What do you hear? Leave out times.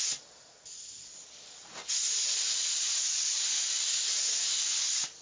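Air spray gun hissing as it sprays candy paint, in long trigger pulls.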